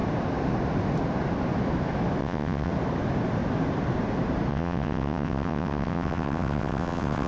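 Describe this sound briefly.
River rapids rushing, a steady loud wash of water noise that drowns out the small sounds of the lock being picked.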